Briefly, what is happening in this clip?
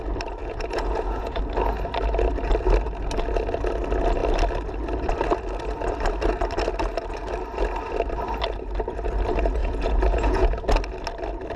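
Mountain bike ridden fast down a dirt trail, heard from a camera on the rider: continuous wind rumble on the microphone, tyre noise on the dirt, and constant rattling clicks from the bike and camera mount over the bumps.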